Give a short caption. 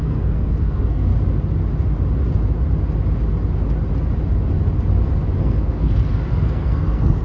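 Steady tyre and wind noise of a Mercedes-Benz at motorway speed, heard from inside the cabin as a low, even rumble.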